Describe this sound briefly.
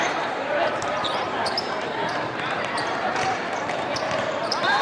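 Indoor basketball game: a basketball being dribbled on the court amid shouting and calling voices of players and spectators, with a few brief high-pitched squeaks.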